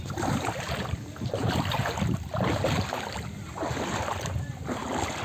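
Bare feet wading through shallow floodwater, a sloshing splash with each step, about two steps a second.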